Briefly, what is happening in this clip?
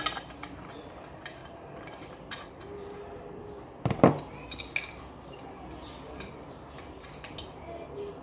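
Metal basin-tap parts and tools clinking and knocking as they are handled on a table.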